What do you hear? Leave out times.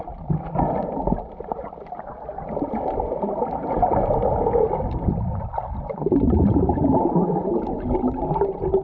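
Muffled underwater water noise picked up by a camera held below the surface: irregular rushing and gurgling surges.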